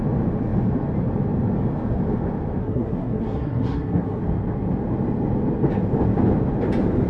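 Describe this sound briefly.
Running sound inside a JR East 209 series 2100 subseries electric train: a steady rumble of wheels on rail with irregular clacks over rail joints.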